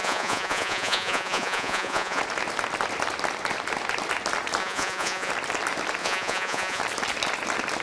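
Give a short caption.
Theatre audience applauding: a few scattered claps.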